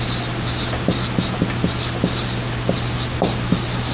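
Dry-erase marker writing figures on a whiteboard: faint scratchy strokes and a string of light, irregular taps, the clearest about three and a half seconds in.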